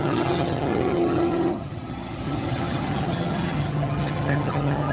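Mud truck's engine revving hard and holding at high revs as it plows through mud and water. About two seconds in it gives way to a lower, rougher engine rumble.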